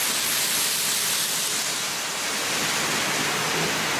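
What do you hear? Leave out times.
Several model trains running at once on a multi-level layout: a steady whirring hiss of small wheels on the rails and the locomotive motors.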